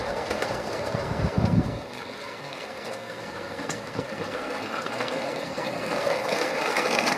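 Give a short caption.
Model garden-railway trains on 16mm-scale track.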